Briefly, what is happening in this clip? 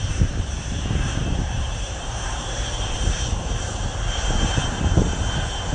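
A Bombardier Dash 8-Q400's twin PW150A turboprops at take-off power as it rolls down the runway, a steady engine drone.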